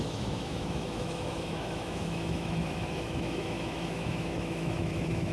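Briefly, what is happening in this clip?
A fishing boat's motor running at a steady pitch as the boat cruises, with wind and water rushing past.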